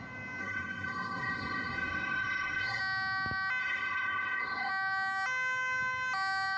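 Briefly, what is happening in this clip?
Ambulance two-tone siren alternating between a high and a low pitch, growing louder as it approaches.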